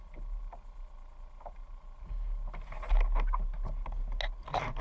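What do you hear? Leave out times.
Knocks, scrapes and splashy handling noises on a plastic fishing kayak as a caught fish is handled, over a loud, uneven low rumble.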